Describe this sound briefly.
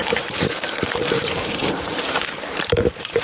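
Airsoft guns firing in full-auto strings, heard as dense runs of sharp clicks, as two sides trade fire. Dry leaves and twigs crackle on the forest floor.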